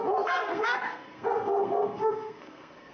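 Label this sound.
dog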